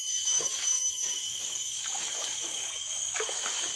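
Water trickling and sloshing as feet step along a log half-submerged in a shallow forest stream, over a steady high-pitched drone of forest insects.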